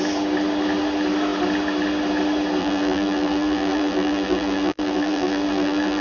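Güde GMD 400 mini metal lathe running at low spindle speed: a steady motor hum at one constant pitch. The sound drops out for a split second about four and a half seconds in.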